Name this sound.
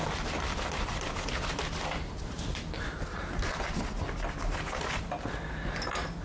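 rag wiping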